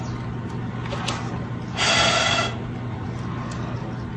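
Breath blown hard through a drinking straw straight down onto wet acrylic paint, in short puffs: one breathy rush about two seconds in lasting under a second, and another starting at the very end.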